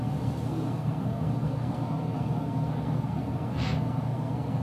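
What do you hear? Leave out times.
A steady low background hum.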